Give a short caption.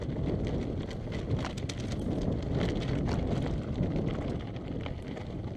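Mountain bike riding fast down a rocky dirt trail: knobby tyres rumbling and crunching over gravel and loose stones, with frequent sharp clicks and rattles from the bike over rough ground.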